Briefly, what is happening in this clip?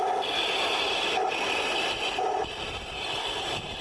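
1:16 scale Taigen RC tanks running, a steady mechanical whine with scraping and rattling as they drive and climb over dirt.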